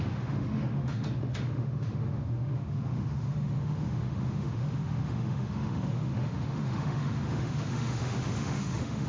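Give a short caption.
Small dragon-themed family roller coaster train running on its steel track, a loud steady rumble of wheels and rushing air, with short high squeals rising and falling on and off.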